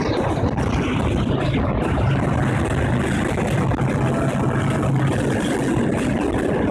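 Moving train running through a rock tunnel: a loud, steady rumble and rushing noise of the carriages, picked up by a microphone held out beside the carriage.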